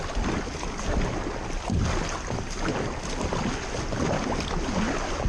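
Kayak running a shallow riffle: steady rush of moving river water around the hull, with paddle strokes splashing and a few low thumps, the sharpest about one and a half seconds in and more near the end.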